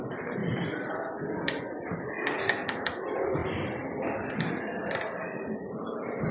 Sound effects > Objects / House appliances
Fingernails clicking an old metallic doorknob with filtered speech and ambience. Recorded on Honor 200 Smart.
metal, filter, touch